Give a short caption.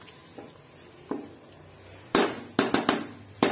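A spatula stirring and scraping diced tomatoes and masala in an aluminium pressure cooker, knocking irregularly against the metal pot.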